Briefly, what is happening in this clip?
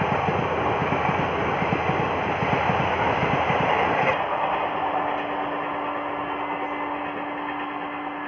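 A passenger train's coaches passing at speed: a loud, dense, steady clattering rumble of wheels on rail.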